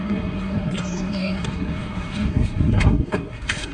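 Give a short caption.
Rear door of an enclosed car-carrier trailer being unlatched and opened, with a run of heavy clunks and thumps, over a steady low engine hum from the truck.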